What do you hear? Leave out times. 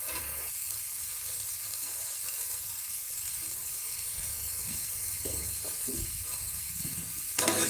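Kidney beans, potatoes, onions and green chillies sizzling in hot oil in a pressure cooker. A spatula scrapes and knocks against the pot in two spells of stirring.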